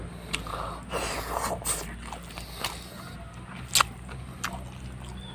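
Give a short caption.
Close-mic chewing and mouth noises of a man eating rice and fried catfish with his hand, with a few sharp lip-smacking clicks.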